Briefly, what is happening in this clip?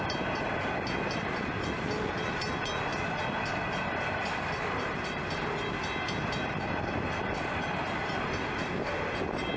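Steel-wheeled coal hopper wagons of a long freight train rolling steadily past on the rails, a continuous loud rumble and rattle, with a steady high ringing running over it.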